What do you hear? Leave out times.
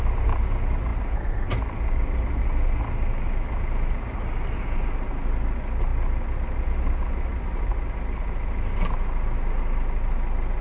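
Vehicle engine idling with a steady low rumble heard from inside the cab, with a faint regular ticking over it.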